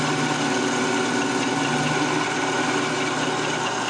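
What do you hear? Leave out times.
Metal lathe running steadily while its tool turns down the outside diameter of a steel rifle-barrel sleeve: an even machine drone with several held tones over a hiss of cutting.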